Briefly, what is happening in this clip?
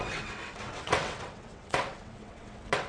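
Two people moving against each other on a couch: a string of short knocks and bumps.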